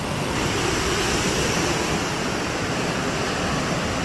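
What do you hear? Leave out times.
Steady rushing of sea surf washing onto a beach, mixed with wind on the microphone.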